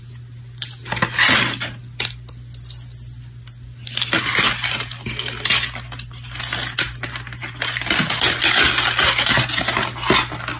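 Crinkling of card-pack packaging and rustling of Pokémon trading cards being handled, in short irregular bursts, busiest about a second in, around the middle and again toward the end.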